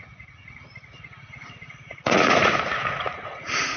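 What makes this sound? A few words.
firecracker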